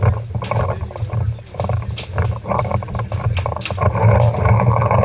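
Footsteps crunching on gravel, with many sharp clicks and a steady low rumble on the camera's microphone.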